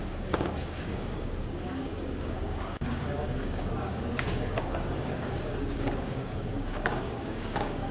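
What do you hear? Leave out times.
Scattered sharp plastic clicks and taps from a 2x2 speed cube and stackmat timer being handled.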